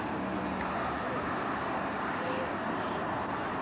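Steady outdoor background noise with no distinct events, a continuous even rush on the camcorder microphone high above a town with roads and car parks.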